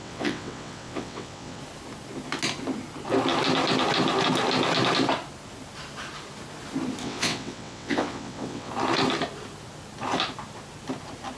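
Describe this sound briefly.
Vintage domestic sewing machine machine-quilting through the layers of a quilt.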